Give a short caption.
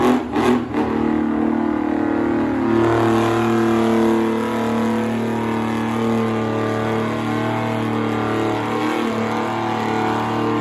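Diesel pulling truck's engine running hard at a steady high pitch under full load as it drags a weight-transfer sled.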